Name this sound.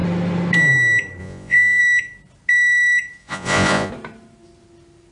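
microwave oven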